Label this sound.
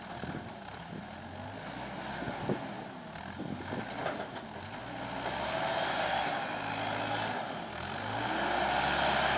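telehandler engine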